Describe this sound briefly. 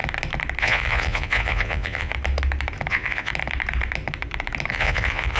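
Fast, steady typing on an Epomaker Shadow S TKL mechanical keyboard, with its stock Mulan switches and keycaps in a plastic case with a polycarbonate plate.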